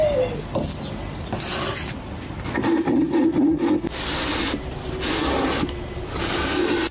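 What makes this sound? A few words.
sanding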